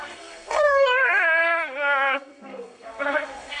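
A person making a drawn-out, high-pitched whining cry that wavers in pitch, lasting about a second and a half from about a second in, followed by shorter broken vocal sounds near the end.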